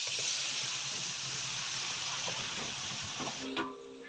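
Paste poured into hot oil in a large biryani pot, giving a loud, steady sizzle that cuts off about three and a half seconds in. Two ringing metal clanks follow.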